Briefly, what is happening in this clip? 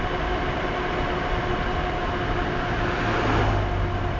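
Lyric Graffiti e-bike riding at speed: a steady motor whine over wind buffeting the microphone and tyre noise.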